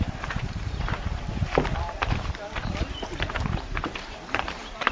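People's voices in the background with scattered short clicks and taps over a low rumble.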